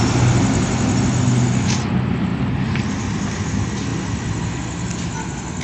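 Wheels rolling over concrete pavement: a steady rumble that slowly fades, with a few light clicks.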